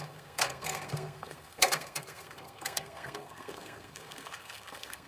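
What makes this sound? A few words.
pouring water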